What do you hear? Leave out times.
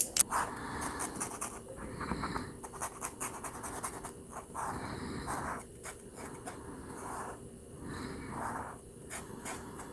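Tooli-Art acrylic paint pen tips scratching and rubbing on sketchbook paper as small colour swatches are filled in, in repeated soft strokes.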